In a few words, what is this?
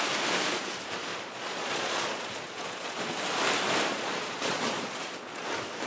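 plastic tarp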